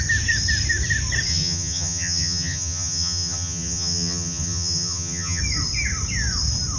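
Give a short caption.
Insects trilling steadily in a continuous high, pulsing chorus, with birds calling over it.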